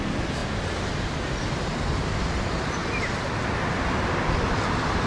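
Steady rushing noise of wind buffeting the microphone, over the background hum of city street traffic.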